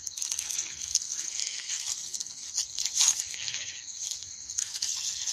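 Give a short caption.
Rustling and crinkling as a lemon branch wrapped in damp toilet paper is handled and unwrapped, with a few sharp clicks, over a steady high hiss.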